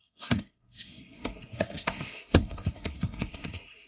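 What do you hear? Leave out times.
Typing on a computer keyboard.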